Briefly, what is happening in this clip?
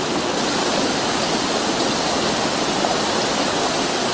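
Steady rush of water tumbling over the rocks of a stream, an even hiss with no breaks.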